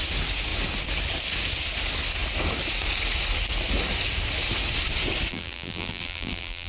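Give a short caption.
Dry straw rustling and crackling as a young calf noses and nibbles at it, over a steady high hiss.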